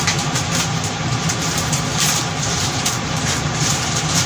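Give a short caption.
Kitchen ventilation fan running with a steady hum, over scattered light ticks and crackles from the solid-fuel mini kamado cooking rice.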